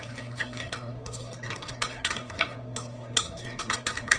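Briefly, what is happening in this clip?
A spoon stirring a sauce in a glass bowl.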